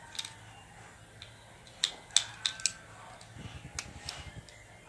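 Small plastic clicks and snaps from a Bakugan toy figure as its hinged parts are worked in the hands, with a cluster of four sharp clicks about two to three seconds in and a few fainter ones around them.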